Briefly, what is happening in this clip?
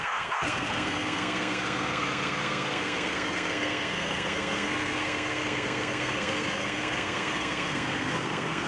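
2015 Ducati Multistrada's L-twin engine started on a fresh battery.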